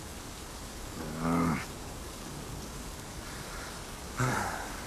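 Heavy rain falling steadily. Two short low voice-like sounds rise above it, one about one and a half seconds in and a breathier one near the end.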